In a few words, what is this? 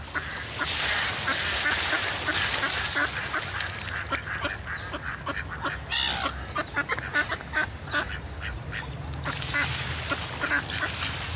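duck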